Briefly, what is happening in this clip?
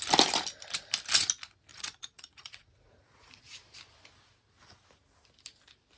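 Colored pencil shading on the paper of a coloring book in rapid, scratchy back-and-forth strokes, coming in stretches.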